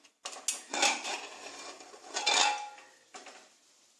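Aluminium pressure cooker lid being opened and lifted off: metal clanks and scrapes of the lid against the pot in several bursts over about three seconds.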